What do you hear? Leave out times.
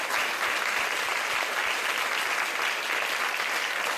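Audience applauding.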